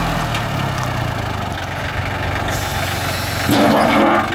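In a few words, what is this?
tractor engine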